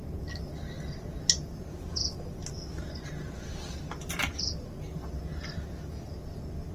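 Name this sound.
cricket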